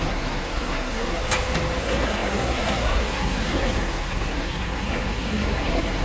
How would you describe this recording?
Gas station. Recorded with Zoom H4n